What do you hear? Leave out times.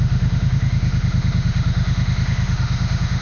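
2016 Triumph Street Twin's 900cc parallel-twin engine idling steadily.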